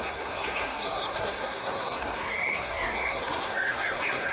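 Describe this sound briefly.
Water gurgling and splashing steadily, like a small stream.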